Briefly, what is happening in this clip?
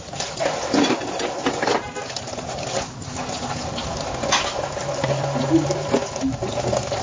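Tap water running into a sink, with scattered clinks and knocks as things are handled at the sink.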